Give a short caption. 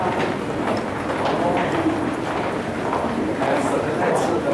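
Footsteps of a group of people walking together over a hard floor, mixed with overlapping low chatter from the group.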